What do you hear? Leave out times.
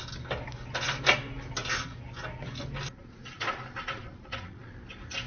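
Irregular light metallic clinks and ticks of steel bolts and washers being handled and fed by hand up through the bumper into the winch's mounting holes.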